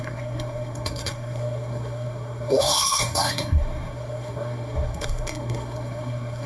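A short high-pitched squeal about two and a half seconds in, the loudest sound here, followed by a soft thud on the table. Under it, a steady low hum and a few faint clicks of small metal bracket parts and screws being handled.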